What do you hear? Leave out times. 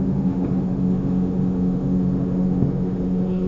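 Boat motor running steadily.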